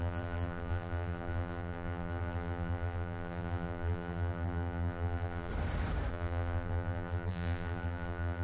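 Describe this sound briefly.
EMD GP30 diesel locomotive running steadily as it slowly hauls a string of covered hopper cars, a low engine rumble under a steady high whine.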